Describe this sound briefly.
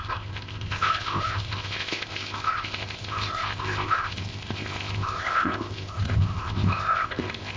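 Hot oil sizzling and bubbling around battered salmon fins deep-frying in a wok, with ducks quacking repeatedly over it.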